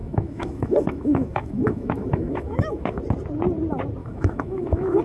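A football being juggled: a quick run of short thuds, about three to four touches a second, one louder touch near the middle, as the ball is kept up off the foot and knee. Faint voices can be heard in the background.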